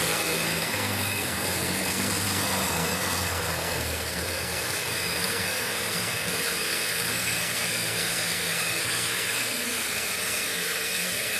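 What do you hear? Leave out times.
Model train running: the miniature BB 305 locomotive's electric motor and gears whir steadily as it pulls its wagons along the track, the low hum wavering slightly in pitch.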